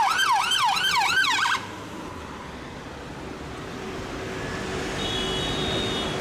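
Emergency vehicle siren on a fast yelp, sweeping up and down about three times a second, that cuts off abruptly about a second in. Then city street traffic noise with a steady low hum, slowly growing louder.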